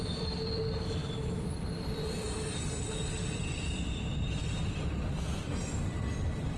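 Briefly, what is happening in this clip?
Double-stack intermodal freight cars of a CSX train rolling past: a steady low rumble of wheels on rail, with faint high squealing tones coming and going.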